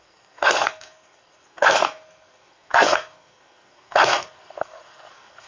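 Classic Army P90 airsoft electric gun firing single shots into a chronograph: four short, sharp shots about a second apart. These are test shots for a muzzle-velocity reading of about 330 fps.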